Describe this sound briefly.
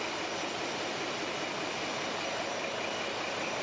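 Ship's Wärtsilä main diesel engine running under way, a loud, steady engine-room din with no change in pace.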